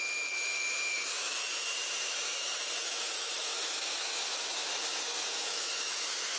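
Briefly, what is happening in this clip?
Cordless drill boring a long auger bit through a thick wooden beam, its motor whining steadily.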